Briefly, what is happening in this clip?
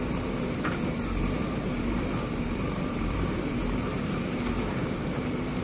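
JCB backhoe loader's diesel engine running steadily while the backhoe arm works, with a few faint knocks.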